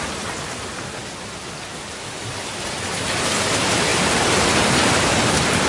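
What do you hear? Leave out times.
Rain falling.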